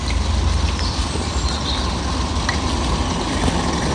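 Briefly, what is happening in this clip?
A pair of live-steam 16mm-scale garden railway locomotives running faintly as they haul a long train of wagons closer, over a steady low rumble with a few light clicks.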